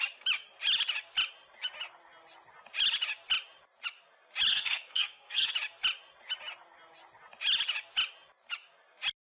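Pratincole calling: short clusters of sharp, high chattering calls every second or two, over a steady high hiss. The sound cuts off suddenly near the end.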